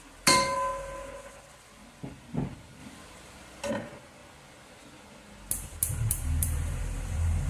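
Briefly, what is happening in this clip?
Pot lid set down on a cooking pot with a sharp clink that rings briefly, after light stirring taps. Later a gas stove's spark igniter clicks a few times.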